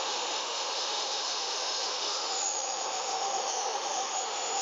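A Maktec 2000-watt cut-off saw fitted with a 7-inch, 100-tooth aluminium-cutting blade runs steadily at speed while beef bone and meat are pushed under it to be cut. A thin high whine joins about two and a half seconds in.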